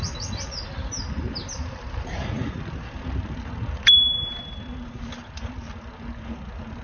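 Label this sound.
bicycle bell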